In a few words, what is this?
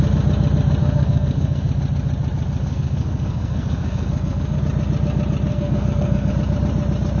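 engine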